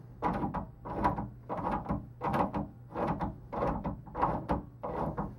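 Fluted glass doorknob being turned by hand to unscrew it from the threaded spindle of an old door latch: a short scraping sound with each turn, about twice a second.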